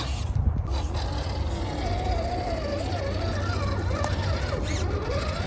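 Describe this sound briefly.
Electric drivetrain of a 1/10-scale Redcat Gen8 V2 RC rock crawler whining as it crawls over logs and dirt. The pitch wavers up and down with the throttle.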